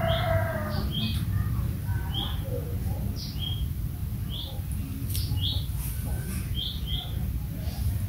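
Small birds chirping in the background: short high chirps every half second or so, over a steady low rumble. A brief soft pitched call sounds in the first second.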